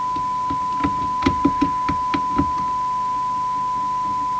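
Steady test tone from a signal generator, received by a York JCB861 CB radio and played through its speaker, with small clicks and knocks from a trimming tool working in the chassis as the squelch preset is adjusted. The tone cuts out near the end and comes back after a sharp click about half a second later.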